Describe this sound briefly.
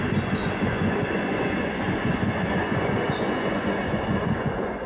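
Passenger train carriages rolling past on the rails.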